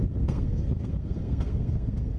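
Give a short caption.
Motorcycle riding at road speed: a steady low rumble of wind on the microphone, engine and tyres, with frequent short crackles throughout.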